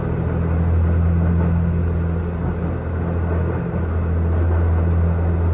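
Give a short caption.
Interior running noise of a JR Kyushu YC1 hybrid diesel railcar under way.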